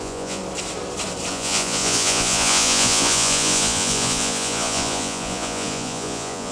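A dead wild boar dragged across snow and dead leaves: a hissing scrape that swells about two seconds in and eases off after about five seconds.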